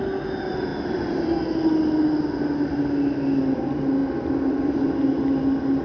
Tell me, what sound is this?
Soundscapes > Urban
voice 17-11-2025 1 tram
What: Tram passing by sound Where: in Hervanta, Tampere on a cloudy day Recording device: samsung s24 ultra Purpose: School project
Tram, Rattikka